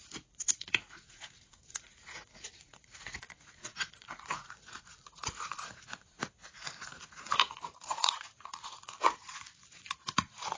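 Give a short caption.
Glossy slime being mixed and squished, making sticky clicks and crackles.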